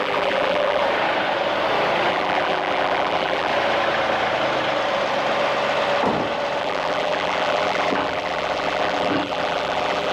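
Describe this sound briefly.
John Deere 2038R compact tractor's three-cylinder diesel running steadily with a steady whine over it, broken by a few sharp knocks.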